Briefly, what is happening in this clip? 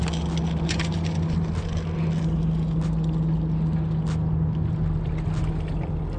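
A steady low motor-like drone.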